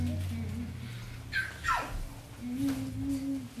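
A voice humming faintly in a few short, low held notes, with a brief falling sound about halfway through.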